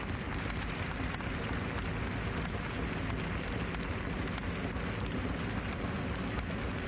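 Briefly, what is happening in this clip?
Steady, dense din from a large stadium crowd of football supporters.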